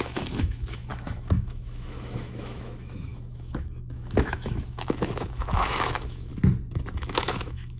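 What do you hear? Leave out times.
Foil trading-card packs crinkling and rustling as they are lifted out of an opened cardboard box and stacked on a table, with scattered light taps.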